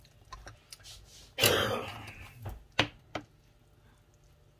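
A person clears their throat once, about one and a half seconds in, then a metal spoon clicks sharply against the pan twice.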